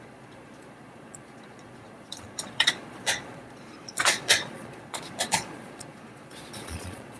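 Small, irregular clicks and taps of a plastic model frame and its wiring being handled, as cables and a panel are pushed into place; they start about one and a half seconds in and come singly and in short clusters, all fairly faint.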